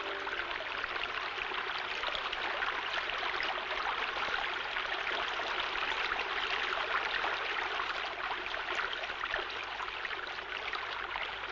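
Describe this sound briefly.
River water flowing, a steady rushing stream.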